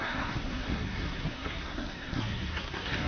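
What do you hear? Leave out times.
Wind buffeting the microphone over a steady rumble from a mountain bike rolling fast down a trail, with scattered knocks and rattles from the tyres and frame over rough ground.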